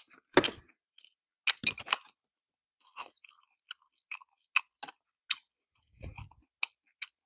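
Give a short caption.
Close-miked crunching and chewing of crispy fried chicken: sharp crackly crunches and wet chewing sounds in irregular clusters, separated by short silences.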